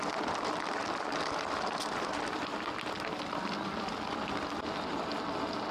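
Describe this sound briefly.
Bicycle tyres rolling over a loose gravel road: a steady crunch with many small stone clicks and pops.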